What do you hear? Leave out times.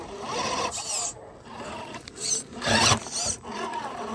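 Scale RC rock crawlers' small electric motors and geared drivetrains whining, the pitch rising and falling as the throttle is worked.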